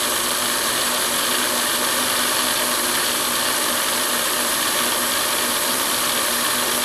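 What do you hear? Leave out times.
Taurus ring saw running, its water-cooled diamond ring blade grinding through a piece of glass: a steady hiss with a faint low hum underneath.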